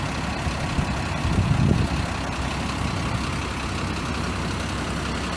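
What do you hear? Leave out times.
Chevrolet 3500 truck's 5.7-litre gasoline V8 idling steadily, with irregular bursts of low rumble at times.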